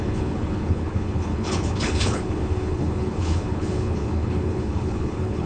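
Cabin sound of a Bombardier Flexity Outlook C low-floor tram: a steady low rumble under a faint steady hum, with a short burst of rattling about one and a half seconds in.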